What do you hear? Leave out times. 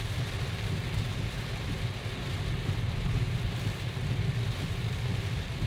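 Heavy rain falling on a car's windscreen and body, heard from inside the cabin, over the steady low rumble of the moving car on a wet road.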